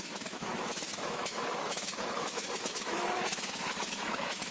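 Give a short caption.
Single-cylinder diesel power-tiller engine of a homemade loader running, with a rapid, even knocking beat.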